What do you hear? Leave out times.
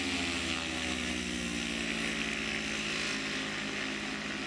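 Rotax 277 single-cylinder two-stroke engine and propeller of an Earthstar Laughing Gull ultralight running as it taxis.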